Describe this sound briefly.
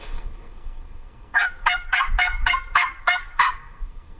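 A Rio Grande wild turkey gobbler gobbling.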